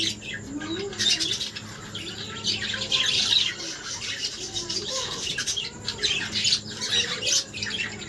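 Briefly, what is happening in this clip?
Budgerigars chattering.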